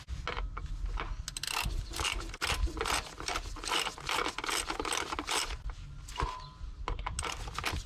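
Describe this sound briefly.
Socket ratchet clicking as it drives in the 10 mm bolt that holds an ignition coil down.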